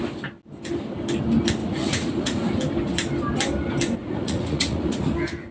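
Barber's scissors snipping hair over a comb in quick, faint snips, about three a second, blending the fade.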